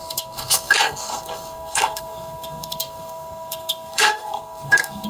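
Scattered light clicks and taps from hand work as anti-seize is brushed onto a Case tractor's splined PTO shaft. The loudest is a sharp click nearly four and a half seconds in, over a faint steady two-note hum.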